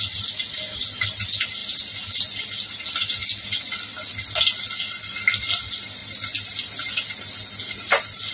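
Chopped onion sizzling and crackling in hot oil in a pot as it is stirred with a spatula, with a few light knocks of the spatula against the pot.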